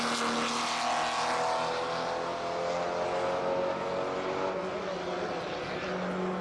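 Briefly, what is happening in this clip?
1960s sports-racing cars going past at speed one after another, including a Ferrari 250 LM and a Jaguar E-Type. The engine notes rise and fall in pitch with each pass and each gear change.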